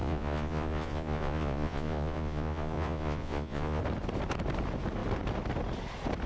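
Wind buffeting a microphone held outside a moving electric multiple-unit (EMU) local train, with the train's steady running noise underneath.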